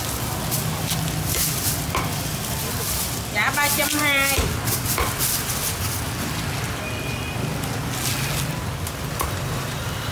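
Cleaver chopping and slicing roast pork on a thick round wooden chopping block: a few sharp knocks of the blade striking the wood, spread out, with quieter cutting between them, over a steady low hum.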